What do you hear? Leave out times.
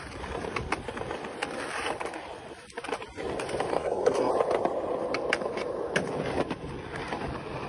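Skateboard wheels rolling over concrete pavement, a steady gritty rumble broken by repeated sharp clacks of the board's deck and tail during tricks.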